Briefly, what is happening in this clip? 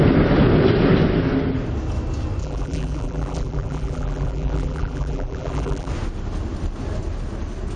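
Storm wind and heavy seas heard from aboard a ship.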